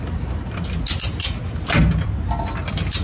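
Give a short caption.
Click-type torque wrench ratcheting on an air bag bracket bolt through a socket and universal joint.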